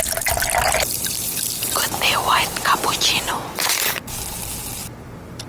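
Coffee poured into a ceramic mug: a loud splashing pour in the first second, then a thinner stream whose tone shifts as the cup fills. A short loud rush of noise comes about four seconds in, and it settles to a faint hiss near the end.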